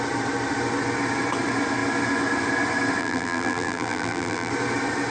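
Steady mechanical hum with a few constant tones, like a running fan or air-conditioning unit, and one faint click about one and a half seconds in.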